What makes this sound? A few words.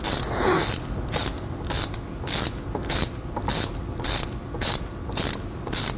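ratchet wrench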